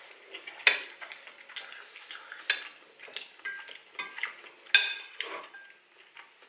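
Metal fork clinking and scraping against a ceramic bowl while taking bites of food: a few sharp clinks with a short ring, the loudest about four and a half seconds in, among quieter taps and scrapes.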